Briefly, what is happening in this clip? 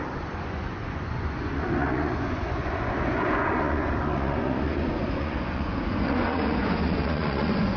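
Rockwell B-1B Lancer bomber's four jet engines (GE F101 turbofans) running as it flies overhead. The rumble grows steadily louder as it approaches.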